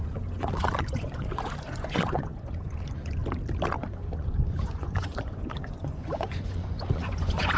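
Sea-Doo Fish Pro jet ski idling with a steady low hum, with short splashes of water against the hull.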